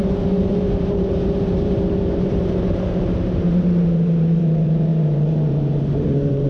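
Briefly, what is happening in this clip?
Motorcycle engine running at steady cruising revs with wind rush.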